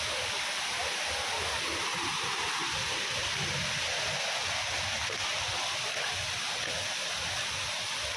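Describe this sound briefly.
Steady rushing of a shallow, rocky rainforest river.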